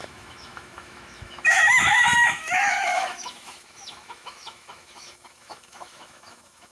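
A gamefowl rooster crows once, starting about one and a half seconds in and lasting about a second and a half, with a short break near its end. Faint high chirping goes on underneath.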